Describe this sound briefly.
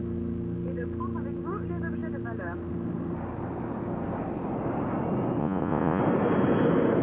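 Jet airliner engine noise.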